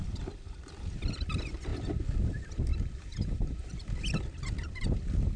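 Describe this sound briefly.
Wind gusting over the microphone on a sailing yacht at sea, a rumble that rises and falls, with scattered small clicks and scrapes of handling on deck.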